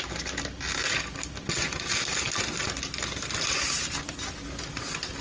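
Thin clear plastic bag crinkling in the hands as a model kit's decal sheet is slid out of it, in short scattered crackles and rustles.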